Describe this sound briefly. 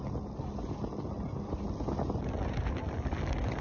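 Motorboat running at speed: water rushing and spraying along the hull, and wind buffeting the microphone, over the engine's steady drone.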